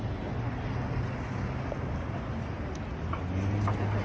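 Busy street traffic: steady engine and tyre noise from passing cars, with a large vehicle's low engine hum, here a double-decker tour bus close by, growing louder near the end.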